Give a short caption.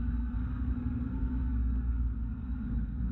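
A car driving steadily at road speed: a continuous engine drone mixed with tyre and wind noise, recorded by a camera mounted low near the road surface.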